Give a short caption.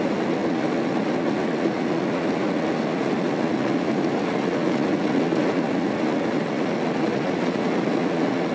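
Steady engine and airflow noise inside the cabin of a Boeing 767-300 climbing after take-off, heard from a window seat over the wing.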